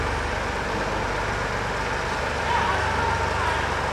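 Small vintage tractor engine running steadily as the tractor drives across the arena sand, towing a drag behind it.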